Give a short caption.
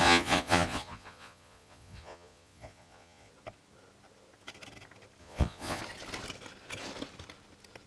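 Scraping and rustling as a TV circuit board and tools are handled while a small electrolytic capacitor is desoldered, in several short bursts.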